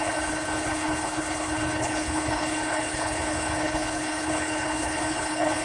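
Small handheld heat gun running, its fan motor giving a steady whine over a rush of blown air, as it shrinks heat-shrink tubing over a crimped battery-terminal wire.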